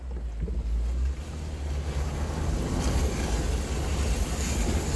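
Jeep Wrangler in four-wheel drive crawling over rocks, heard from inside the cabin: a deep engine and drivetrain rumble with the noise of tyres on rocky ground, getting louder through the second half.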